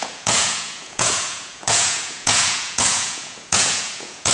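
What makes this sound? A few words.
basketball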